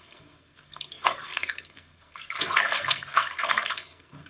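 Water splashing and sloshing in a plastic basin as hands scoop water over a kitten's fur: a splash about a second in, then a longer run of splashing from about halfway through.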